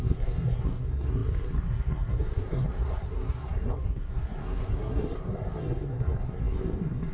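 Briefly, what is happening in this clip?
Steady low rumble of wind buffeting the microphone and tyre noise while riding a Segway D40X electric kick scooter, with a few faint ticks.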